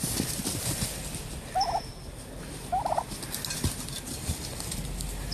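Domestic turkeys calling, two short calls about one and a half and three seconds in, over faint scattered clicks and scuffling.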